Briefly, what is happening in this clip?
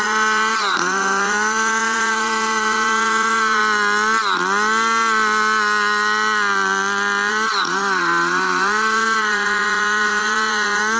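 Stihl chainsaw ripping lengthwise through a squared log in freehand milling, running hard under load.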